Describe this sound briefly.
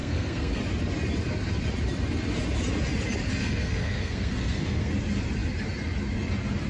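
Double-stack intermodal container train passing, its well cars rolling steadily over the rails with a continuous low-heavy running noise.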